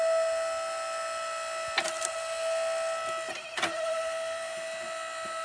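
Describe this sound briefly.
Split Fire 1165 electric log splitter's motor whining steadily while it splits short hickory chunks.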